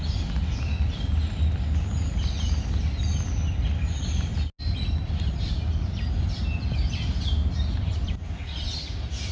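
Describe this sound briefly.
Many small birds chirping and calling over and over, over a steady low rumble.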